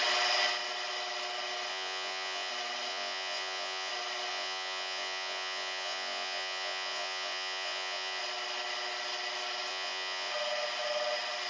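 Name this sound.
milling machine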